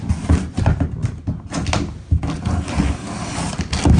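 Fingers picking and scratching at packing tape on a corrugated cardboard shipping box: scattered light taps and scrapes, a short rasp a little before the end, then two louder knocks near the end as the box is worked open.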